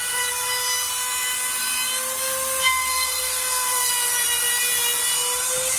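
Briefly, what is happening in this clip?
Ridgid compact laminate (trim) router with a half-round bit running at a steady high whine while it cuts a rounded edge along the wooden face frame. The pitch wavers slightly as the bit bites into the wood.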